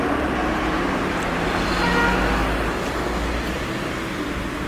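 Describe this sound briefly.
Street traffic noise: a steady wash of passing vehicles that swells and fades.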